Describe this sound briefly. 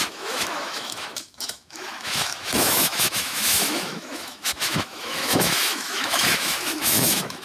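Hot Wheels toy cars being pushed over a fabric play mat: irregular bursts of scraping and rubbing against the mat.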